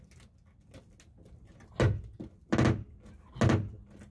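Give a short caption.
Ford F-150 pickup door pushed shut again and again against a hockey stick wedged on its hinge side, giving about six heavy thunks. Each push levers the sprung door hinges back into place.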